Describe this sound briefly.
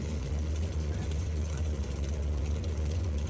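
Two drag-racing motorcycles at the starting line, their engines running with a loud, steady deep rumble.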